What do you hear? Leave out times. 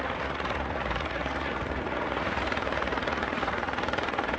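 Airbus AS350 AStar air-ambulance helicopter flying low and coming in to land: a steady rotor beat with engine whine, growing a little louder as it comes closer.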